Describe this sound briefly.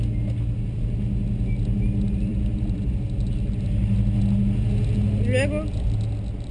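A car's engine and road noise heard from inside the cabin during a slow drive, a steady low drone. Low voices come through now and then.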